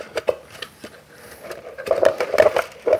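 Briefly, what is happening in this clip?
Hard plastic filament cartridge and filament spool handled and fitted together.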